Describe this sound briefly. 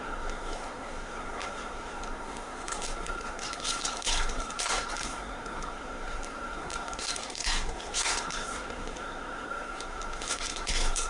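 Foil wrappers of Donruss Optic football card packs being torn open and crinkled in the hands.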